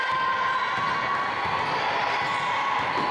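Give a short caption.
A basketball being dribbled on a wooden gym floor, against the shouting and cheering of young voices in a large hall. A steady high-pitched tone sounds through it all.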